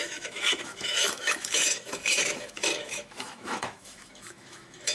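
A wooden clock-bushing chart box being slid and lifted on a workbench: irregular scraping and rubbing of wood on wood, with a few sharp clicks.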